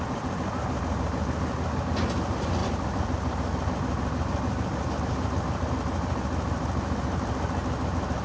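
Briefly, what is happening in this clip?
Crane truck's diesel engine running steadily.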